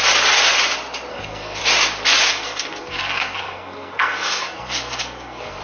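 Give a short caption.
Pawpaw being handled and sliced with a knife on a cutting board.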